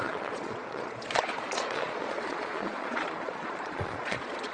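River water rushing and splashing against a small boat drifting through a rough, rapids-like stretch of river, with a few sharper slaps of water or knocks on the hull.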